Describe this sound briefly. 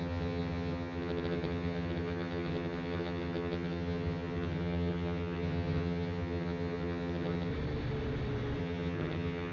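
Small drone's electric motors and propellers running in flight, heard loud from the onboard camera.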